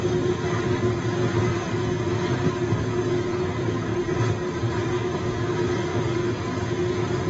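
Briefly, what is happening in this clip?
Corded electric hair clippers running with a steady hum while cutting a man's hair.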